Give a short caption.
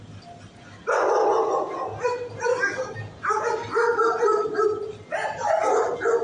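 Shelter dogs barking in their kennels.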